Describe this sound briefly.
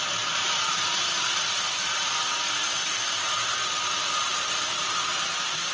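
Band saw blade cutting lengthwise through a squared hardwood timber on a sawmill carriage, giving a steady high-pitched rushing noise.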